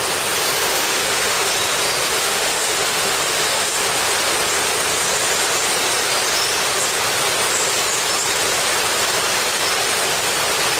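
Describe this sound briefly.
Steady, even hiss of water.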